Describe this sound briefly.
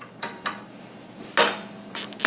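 Allen key turning a screw into the metal carriage plate of a quilting frame: several sharp metallic clicks and taps, spaced irregularly.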